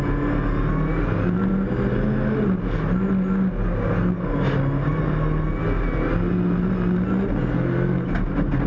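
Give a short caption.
Ford Fiesta ST rally car's engine, heard from inside the cabin, accelerating hard: its note climbs in pitch and drops back again and again, with a few sharp clicks along the way.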